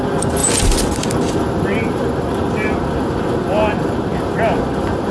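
Steady rushing outdoor noise with a few sharp clicks about half a second in, and four faint short calls by a distant voice, evenly spaced about a second apart, in the pattern of a start countdown.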